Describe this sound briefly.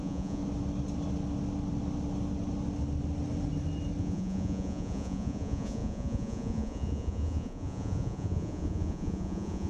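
Inside a 2009 Gillig Low Floor transit bus under way: the engine and drivetrain run steadily over road rumble, and the engine's pitch rises and falls several times.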